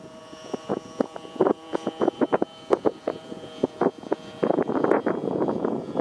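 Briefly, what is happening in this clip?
Irvine 53 two-stroke nitro glow engine of a radio-controlled Sbach 342 aerobatic model plane in flight, its note shifting in pitch as it manoeuvres. Many short sharp clicks and a couple of spells of rushing noise lie over the engine sound.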